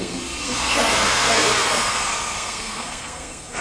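Corded electric drill whirring up to speed, running for about a second, then winding down.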